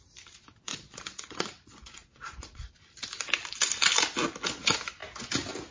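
Foil wrapper of a Panini Donruss Optic basketball card pack crinkling as it is torn open: scattered crackles at first, then a dense run of crinkling for about two and a half seconds as the wrapper is peeled off the cards.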